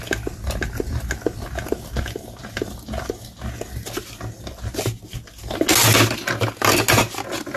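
Small hand-cranked die-cutting machine, shimmed for extra pressure, with its rollers drawing a plate sandwich through: a faint low rumble with small clicks as the crank turns. About six seconds in come a few loud clatters as the plates shoot out the far side.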